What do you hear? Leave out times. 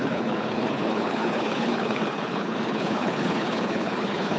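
Large helicopter's rotor and engines, a steady heavy rumble that grows louder as it approaches and comes to hover overhead.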